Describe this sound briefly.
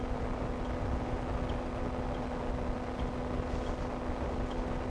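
Ultralight hang-glider trike engine droning steadily in cruise flight, heard on board, with wind noise on the microphone.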